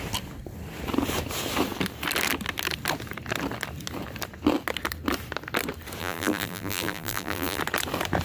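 Packaging being handled, crinkling and rustling, with irregular sharp crackles.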